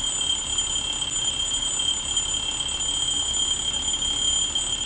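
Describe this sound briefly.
Alarm clock ringing.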